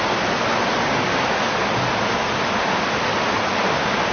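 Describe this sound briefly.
Rain falling steadily in an even hiss.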